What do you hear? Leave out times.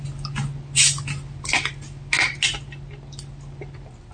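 Plastic Coca-Cola bottle being opened slowly.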